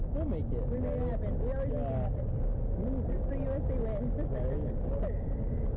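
Excited voices of passengers inside a moving car, with gliding, drawn-out pitches, over the car's steady low rumble.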